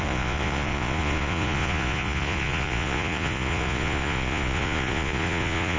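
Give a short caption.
XCMG asphalt paver's diesel engine running steadily, a constant low drone.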